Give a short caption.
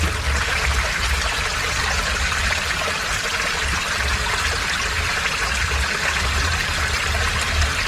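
Water running steadily over a small irrigation weir and through its sluice gate, a constant rushing, splashing noise with a low rumble beneath it.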